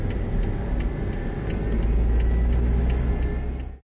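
Car traffic rumble heard from a moving car: a steady low drone of engine and tyres on the road that swells a little midway, with faint light ticks about three times a second, cutting off suddenly at the end.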